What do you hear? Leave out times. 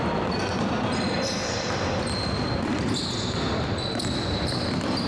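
Basketball game on a hardwood gym floor: sneakers squeaking in short high squeals again and again as players run and cut, over the thuds of a ball being dribbled and a background of voices.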